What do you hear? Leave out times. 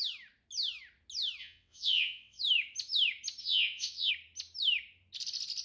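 A caged wambi mini songbird singing loud and clear.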